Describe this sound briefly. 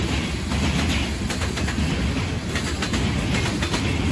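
Cars of a long mixed freight train rolling past: a steady rumble of steel wheels on rail, with repeated clicking as the wheel sets cross the rail joints.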